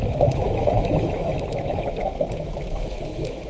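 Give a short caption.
A scuba diver breathing through a regulator underwater.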